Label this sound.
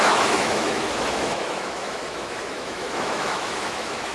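waves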